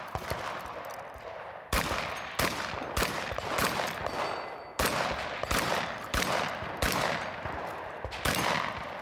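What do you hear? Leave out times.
Gunshots fired in quick strings, each shot trailed by an echo.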